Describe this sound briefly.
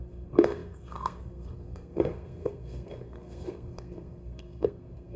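Biting and chewing on a thin slate pencil, a stick of dried edible clay.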